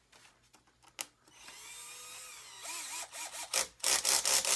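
Cordless drill driving a screw into a window air conditioner's side panel. The motor whines up about one and a half seconds in, and near the end there is a loud, rapid rattling as the screw is driven.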